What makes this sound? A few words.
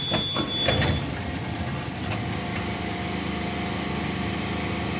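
small engine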